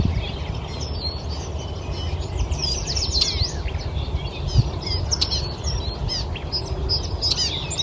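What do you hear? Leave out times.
Several wild birds singing and calling.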